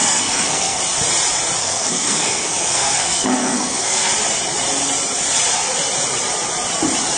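Steady hiss of background noise in a large slaughter hall, with two brief knocks, one about three seconds in and one about six and a half seconds in.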